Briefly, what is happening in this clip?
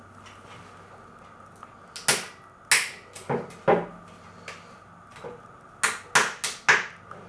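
Sharp plastic clicks and knocks of a 3.5-inch floppy disk being worked against a glass beer bottle's crown cap to pry it off, about a dozen irregular strikes, several in quick succession.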